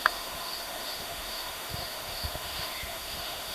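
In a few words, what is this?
songbird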